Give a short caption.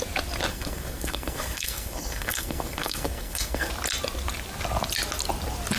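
Close-up mouth sounds of a woman chewing a mouthful of rice and fish curry, with many short wet clicks and smacks.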